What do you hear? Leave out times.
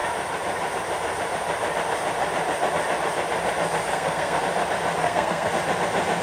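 JNR Class C57 steam locomotive C57 180 approaching with its train, its exhaust beating in a steady rhythm with the hiss of steam, growing steadily louder as it draws near.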